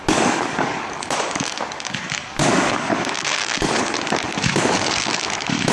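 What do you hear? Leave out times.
Fireworks display.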